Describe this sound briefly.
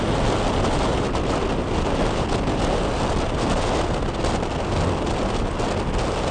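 Loud, steady rush of wind buffeting the microphone, mixed with tyre and road noise from a moving car.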